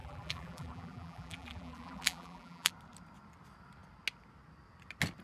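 Fidget cube being clicked by hand: single sharp clicks scattered a second or so apart, then a quick run of louder clicks near the end.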